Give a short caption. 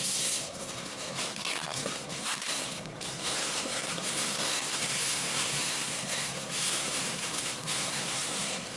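Aluminium foil crinkling and crackling as a sheet is handled and smoothed flat, with a few sharp crackles along the way.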